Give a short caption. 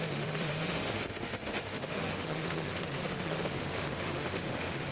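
Motorcycle engine running at road speed under heavy wind noise on the microphone, its note rising and falling with throttle and gear changes.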